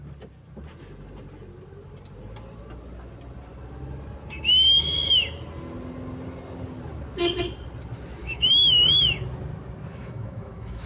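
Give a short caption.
A car's engine and road noise run inside the cabin.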